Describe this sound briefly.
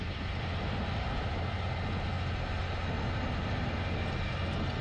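Diesel engine of a Fendt 930 tractor droning steadily under load while it pulls a Grimme potato planter through the ridges.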